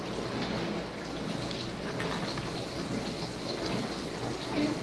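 Small plastic Lego bricks handled and pressed together, giving faint scattered clicks over a steady crackly hiss.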